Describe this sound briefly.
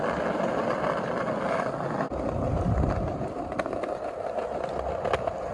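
Skate wheels rolling steadily over pavement, a continuous rumble.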